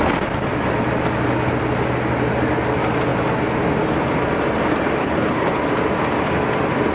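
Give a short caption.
Cummins ISL diesel engine of a 2006 Gillig Phantom 40-foot transit bus running. It is loud and steady, and its low hum shifts a little in pitch now and then.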